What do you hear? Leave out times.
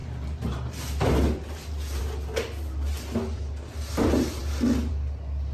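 Wooden door knocked and bumped about half a dozen times, sharp irregular thuds.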